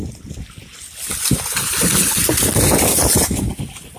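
Sea water splashing and churning at the side of the boat, louder from about a second in, as a hooked kingfish is hauled up to the surface on a handline.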